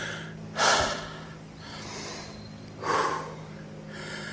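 A hiker breathing hard close to the microphone: heavy, puffing breaths, the loudest about a second and about three seconds in, winded from a strenuous climb.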